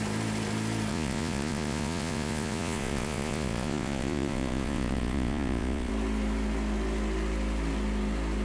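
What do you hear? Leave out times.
2012 Yamaha YZF-R6's 600cc inline-four, breathing through a full Two Brothers exhaust system, idling steadily.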